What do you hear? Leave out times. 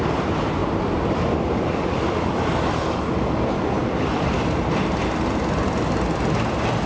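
Steady city road-traffic noise, with an INKA-built diesel multiple unit train approaching along the track.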